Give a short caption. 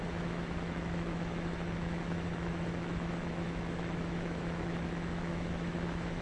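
The motor and propeller of a radio-controlled model Cessna, heard from the plane's onboard camera, run as a steady droning tone under a constant rush of air noise.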